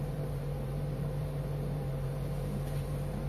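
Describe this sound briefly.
Indesit front-loading washing machine in its wash cycle, the drum turning the laundry with a steady motor hum.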